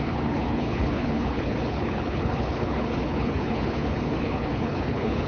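A standing JR Kyushu 813 series electric train humming steadily as its onboard auxiliary equipment and air-conditioning blowers run, with no distinct events.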